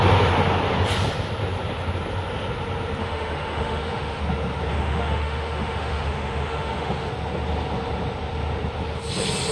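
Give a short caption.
Passenger train running, with steady wheel and track noise heard from an open coach doorway.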